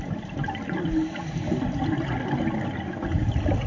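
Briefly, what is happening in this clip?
Scuba regulator breathing underwater.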